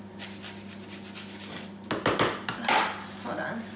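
A kitchen knife working the skin of an onion and then being put down on a plastic cutting board: faint scraping, then a cluster of sharp clicks and knocks between two and three seconds in. A low steady hum runs underneath.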